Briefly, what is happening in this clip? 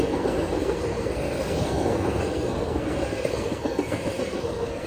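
CSX freight train cars rolling past steadily on steel wheels, clicking over the rail joints.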